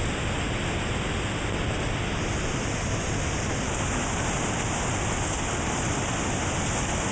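Steady rush of a waterfall, an even hiss with no pitch that grows a little brighter about halfway through.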